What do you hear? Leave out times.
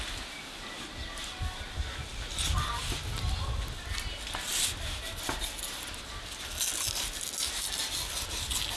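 A small whiting knife slicing and scraping through a gummy shark's belly flap against a plastic cutting board, in short scraping strokes with a few clicks, over a low rumble.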